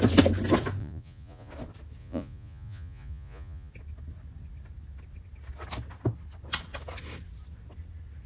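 Handling noise from small-parts work under a car's dash: a short rustle at the start, then a few scattered light clicks and taps over a faint low hum.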